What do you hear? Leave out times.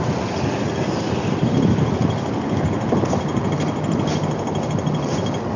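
Steady city traffic noise, a continuous rumble and hiss.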